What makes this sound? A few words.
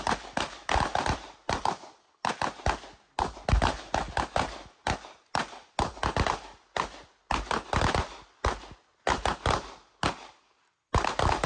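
handgun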